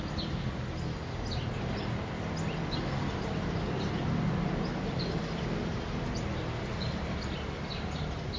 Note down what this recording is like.
In the temple square, Birds singing, Traffic Sound, Zoom H2n MS +XY